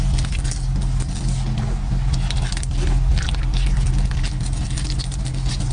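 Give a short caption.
Wet squishing and crackling of hands kneading and squeezing thick gym chalk paste mixed with glitter, in dense, irregular squelches and crackles, over a steady low hum.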